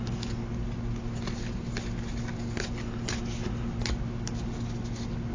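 Donruss Optic basketball trading cards being handled and sorted by hand: light flicks, slides and taps of card stock, the sharpest tap about three seconds in, over a steady low hum.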